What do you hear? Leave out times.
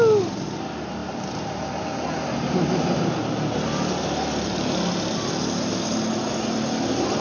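Go-kart's small petrol engine passing close by.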